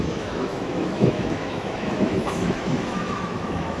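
Steady low rumble of a large indoor hall's ambience, with faint crowd voices in the background.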